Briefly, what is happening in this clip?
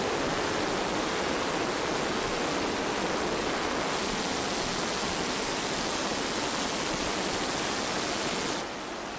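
Monsoon-swollen cave river gushing: a loud, steady rush of water.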